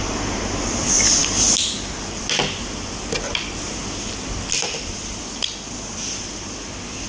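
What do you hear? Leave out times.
A child makes brief wordless vocal sounds.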